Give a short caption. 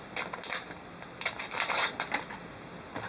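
Hockey card pack wrapper crinkling and tearing as it is opened, in several bursts of crackling.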